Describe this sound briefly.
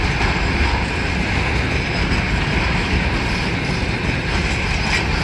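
A long string of railway tank cars rolling past at low speed as the train departs, a steady rumble of wheels on rail with occasional clicks over the rail joints.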